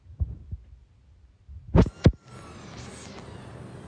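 Muffled low thumps from a phone being handled against its microphone, with two sharp knocks about two seconds in, followed by a steady background hum.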